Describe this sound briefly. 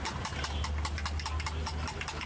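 Eggs being beaten in a steel bowl.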